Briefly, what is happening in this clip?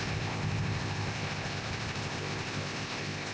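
Engine of an 8-ton Voltas diesel forklift running steadily.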